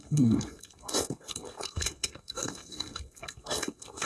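Close-up eating sounds of two people slurping and chewing noodles: a string of short, irregular wet mouth clicks and smacks.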